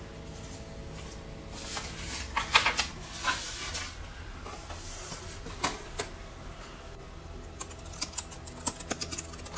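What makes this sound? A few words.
computer keyboard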